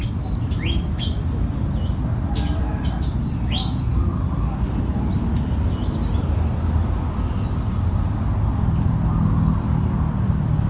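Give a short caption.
Steady high-pitched drone of insects.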